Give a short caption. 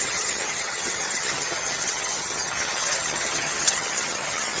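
Steady heavy rain falling on a flooded street and rooftops, with a few short sharp taps standing out.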